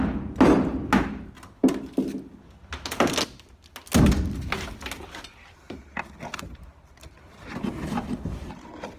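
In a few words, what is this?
hammer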